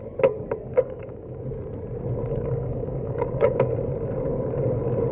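Bicycle in motion heard from a handlebar-mounted camera: steady tyre and road noise that slowly grows louder, with sharp knocks and rattles, three close together about half a second in and two more about three and a half seconds in.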